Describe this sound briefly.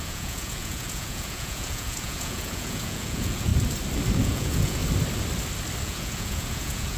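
Steady rain hiss with rolling thunder.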